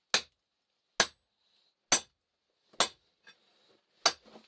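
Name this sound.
rock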